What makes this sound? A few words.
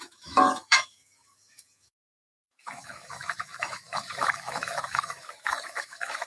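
boiling curry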